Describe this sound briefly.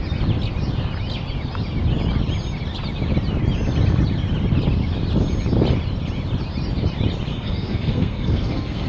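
A flock of birds calling over and over in many short, wavering cries, above a steady low rush of wind and fast-flowing river water.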